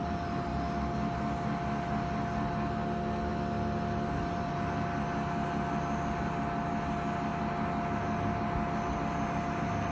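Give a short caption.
Heavy machinery running steadily.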